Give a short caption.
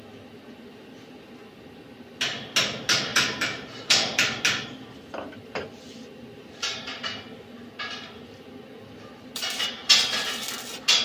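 Hammer striking steel grill bars in bursts of sharp metallic taps: a quick run of about eight blows.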